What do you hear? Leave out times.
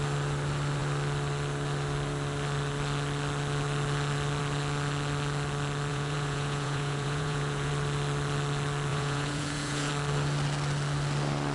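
Parkzone Radian's Firepower 10 brushless electric motor and propeller running under power, heard from a camera mounted on the plane: a loud, steady drone with small shifts in pitch.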